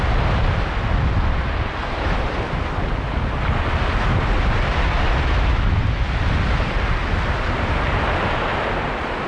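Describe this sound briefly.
Sea waves breaking and washing over a sand and pebble shore.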